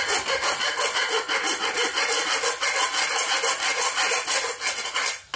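The cut end of a quarter-inch fuel line is rubbed back and forth across a flat file in quick rasping strokes, squaring off and deburring the cut before it is flared. The filing stops a little before the end, followed by a couple of light clicks.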